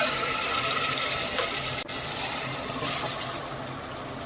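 Wet marinated chicken pieces sizzling as they drop into hot oil in a steel pot. The hiss starts suddenly, is strongest for the first couple of seconds and then eases off, with a few light clicks of a steel ladle against the plate.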